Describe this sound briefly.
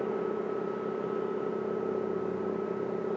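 Diesel engine of a pilot launch running at speed, a steady hum with a constant high whine.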